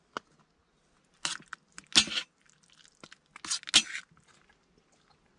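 Metal spoon clinking and scraping in a metal camping mug as sliced tofu sausage is stirred into noodles: a click, then a few short scrapes, the loudest about two and three and a half seconds in.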